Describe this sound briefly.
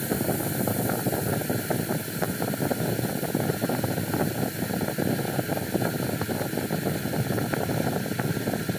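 Steady rushing noise with a dense, irregular crackle all through it.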